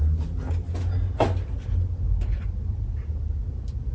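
A low steady hum with a few light knocks and clicks of things being handled, the sharpest about one and a half seconds in.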